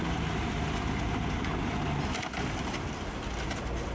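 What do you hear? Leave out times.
Heavy diesel machinery running: a Shantui DH17 crawler bulldozer's engine holds a steady low note while pushing dirt.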